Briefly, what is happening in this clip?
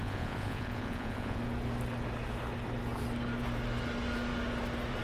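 Steady drone of motor traffic.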